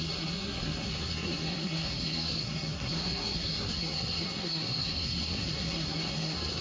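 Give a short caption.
Helicopter in flight, heard from inside the cabin: a steady loud drone of engine and rotor with a thin high whine that drifts slowly up in pitch.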